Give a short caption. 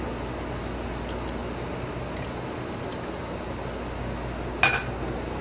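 Oat drink poured from a saucepan through a fine mesh sieve into a glass jar.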